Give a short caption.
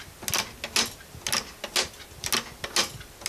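Spring-driven, all-3D-printed Galileo escapement clock ticking as its pendulum swings.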